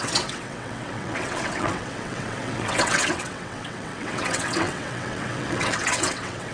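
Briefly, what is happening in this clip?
Electrolux LTM16 Direct Drive top-load washing machine agitating a load in water on its gentle Delicate program during a rinse.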